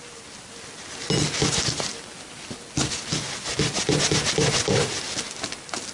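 Dry microfibre cloth rubbing and buffing a freshly silver-plated metal object, in short scuffing strokes. The strokes come in two spells, one about half a second in and one from about two and a half seconds in, and the last stroke is the loudest.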